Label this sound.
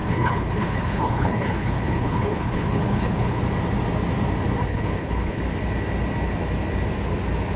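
fire truck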